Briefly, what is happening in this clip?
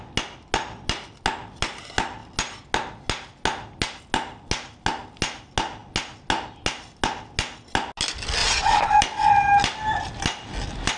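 Long-handled forging hammer striking a red-hot steel cleaver blank on a steel post anvil.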